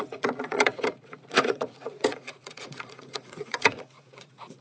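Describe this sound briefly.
Hands fitting a new diverter valve into the pump housing of a Vaillant ecoTEC plus boiler: an irregular run of clicks, knocks and rustling as the part is pushed into place, over a steady low hum.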